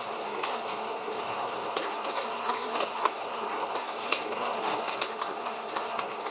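Steel spoon clinking and scraping against a small stainless-steel container as watery green paste is rinsed out of it into a kadai, a run of sharp taps loudest about four and a half seconds in, over a steady hiss.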